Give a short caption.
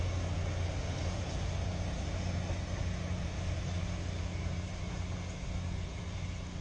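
Steady low engine rumble of a narrow-gauge Darjeeling Himalayan Railway toy train running along the line, slowly fading.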